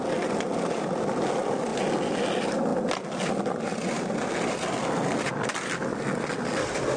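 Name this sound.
skateboard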